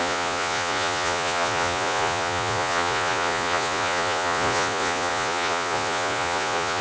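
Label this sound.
frying food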